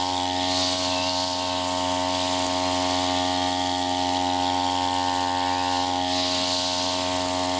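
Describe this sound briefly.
Tabata 32 cc two-stroke backpack brush cutter running at high revs, its eight-line nylon head cutting tall grass.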